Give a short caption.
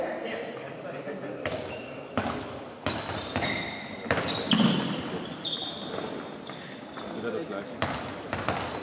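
Handballs bouncing again and again on a wooden sports-hall floor, echoing in the large hall, with voices and short high squeaks among the bounces.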